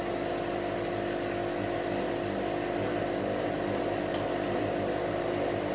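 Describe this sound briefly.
Whirlpool AWS 71200 washing machine's drain pump running steadily during the first drain, a hum of several steady tones.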